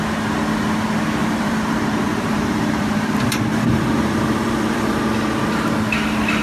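Hydraulic tube-punching ironworker running with a steady motor-and-pump hum. About three seconds in there is a sharp click and then a dull thud as the punch works the hollow steel tube, and a few light clicks follow near the end. The punching stroke itself makes hardly any sound.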